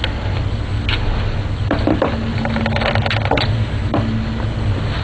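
A handful of faint, short clicks and light knocks, irregularly spaced, over a low steady hum.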